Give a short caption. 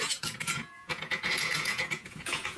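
Clicks and rubbing of handling as a PVC-pipe dust shroud and clamp are fitted to a cordless angle grinder.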